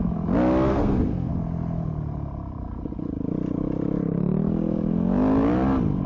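Yamaha dirt bike engine running under way, revving up twice, about half a second in and again near the end, then easing back off.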